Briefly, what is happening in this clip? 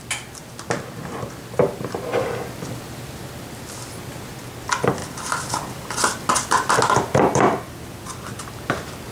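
Metal measuring spoon scraping and clinking against a small plastic tub as gypsum powder and cornstarch are stirred, in two spells of quick strokes.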